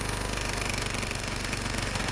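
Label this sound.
lawn tractor engine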